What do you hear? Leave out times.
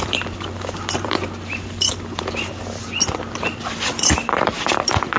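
Footsteps crunching and scuffing on snow-dusted stone steps, in irregular clusters of sharp crunches.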